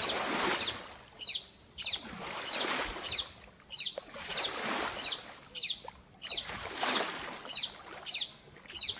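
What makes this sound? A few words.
water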